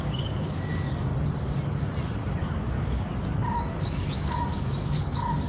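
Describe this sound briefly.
Outdoor ambience with several birds calling and singing.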